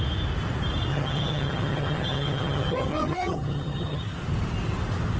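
Steady low rumble of road traffic at a busy intersection, with a faint high whine coming and going. About two and a half seconds in, a person's voice calls out once, briefly.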